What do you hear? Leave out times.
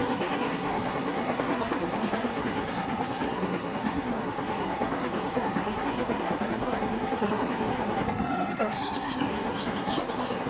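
Narrow-gauge steam locomotive working a train uphill: the steady noise of its exhaust and running grows louder as it approaches.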